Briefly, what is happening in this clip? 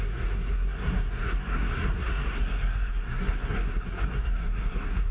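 Steady wind rush on the camera microphone from a motorcycle ridden at road speed, with the Kawasaki Versys 650's parallel-twin engine running underneath.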